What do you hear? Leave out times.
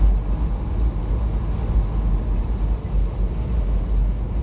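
Steady low drone of a truck's engine and road rumble heard inside the cab while cruising at highway speed.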